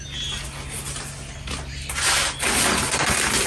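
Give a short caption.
Hands working potting soil into a burlap-lined hanging basket around a fern: a few light taps and scrapes as soil is scooped and packed down.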